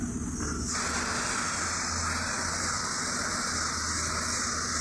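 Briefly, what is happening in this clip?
Compressed-air gravity-feed paint spray gun hissing steadily as it sprays paint, cutting out briefly a few times.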